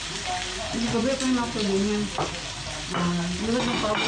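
Food sizzling in a frying pan on a tabletop gas burner, with a few sharp clicks of utensils against the pan.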